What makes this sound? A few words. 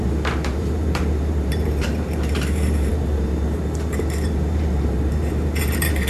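spoon and mug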